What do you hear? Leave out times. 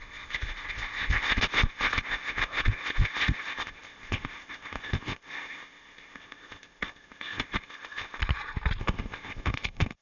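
Rustling, scraping and knocking of a GoPro camera strapped to a beagle as the dog moves and plays, the camera and its mount rubbing and bumping against the dog and what it touches.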